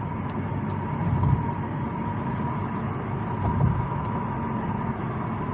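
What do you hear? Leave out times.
Steady low rumble of a car driving, heard from inside the cabin.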